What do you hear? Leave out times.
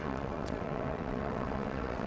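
Steady, even rumbling background noise with no distinct events.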